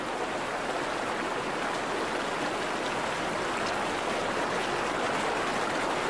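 Steady rush of flowing stream water, with a few faint ticks about six seconds in.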